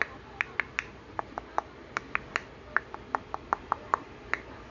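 Budgerigars making a quick, uneven series of short sharp clicks and tiny chirps, about five a second.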